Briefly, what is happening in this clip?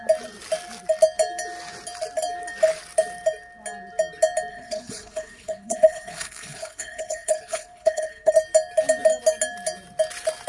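Metal bell on a grazing cow's collar clanking in quick, irregular strokes as she crops grass, with soft rustling of the vegetation between the clanks.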